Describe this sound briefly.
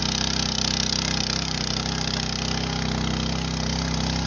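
Ruris 751KS motor tiller with eight tilling blades running steadily under load as the blades churn through garden soil.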